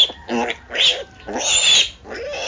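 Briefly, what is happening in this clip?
Piglet squealing in distress while held for castration.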